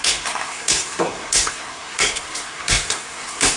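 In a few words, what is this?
knocks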